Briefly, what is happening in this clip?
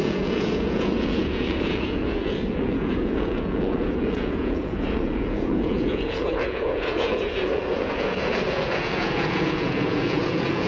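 Dassault Rafale fighter jet flying a display pass, its twin jet engines loud and steady.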